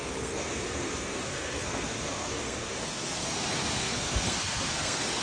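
Waterfall plunging into its pool, a steady rush of falling water that gets a little louder about halfway through.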